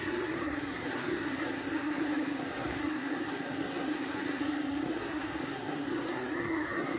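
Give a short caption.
Tracked JCB excavator's diesel engine and hydraulics running steadily under load while digging and loading soil, a continuous drone whose pitch dips slightly a few times.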